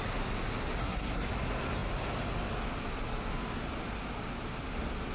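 Scania K410EB6 coach's six-cylinder diesel engine idling at a standstill, a steady low rumble.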